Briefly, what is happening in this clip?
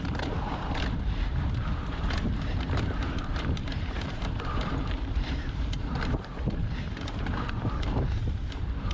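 Mountain bike ridden along a dirt forest trail: a steady rush of wind buffeting the camera microphone over the tyres on dirt, with frequent small rattles and clicks from the bike over bumps.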